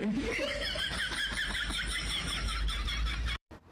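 A man laughing loudly with his mouth open, a long run of quick, even "ha-ha-ha" pulses, about five a second, that cuts off abruptly near the end.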